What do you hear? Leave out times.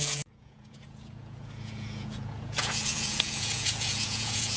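Aerosol cleaner spraying a steady jet onto an oily cast oil filter adapter, a continuous hiss over a steady low hum.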